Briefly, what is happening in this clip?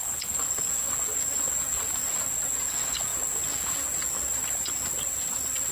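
Steady high-pitched drone of forest insects.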